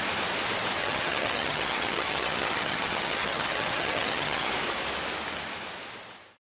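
Heavy rain, a dense steady hiss, fading out near the end into a brief silence.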